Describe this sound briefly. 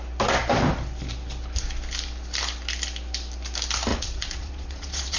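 Foil and plastic wrapping of a trading-card pack crinkling and tearing as it is opened by hand, in irregular bursts of crackle.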